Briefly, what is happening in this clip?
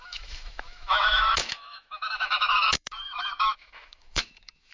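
Goose honking calls, greylag and Canada geese, in long chattering runs with short pauses. Several sharp knocks cut through them.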